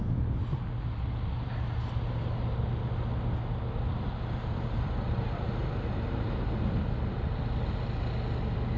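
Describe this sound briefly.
Steady low vehicle engine drone, heard from inside a pickup's cab, with a constant hum and a wash of road and engine noise.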